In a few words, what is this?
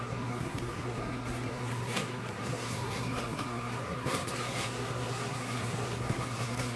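ventilation fan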